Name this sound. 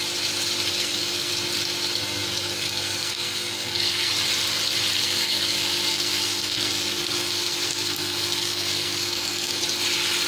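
frying food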